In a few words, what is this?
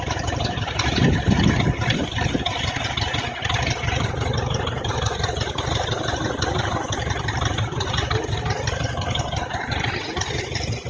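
aircraft engine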